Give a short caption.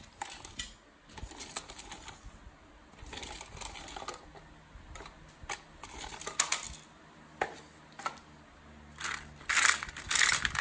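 Small toy cars being handled: hard plastic clicking, clacking and rattling against a wooden board and other toys, as a string of short irregular knocks with denser bursts of rattling in the latter part.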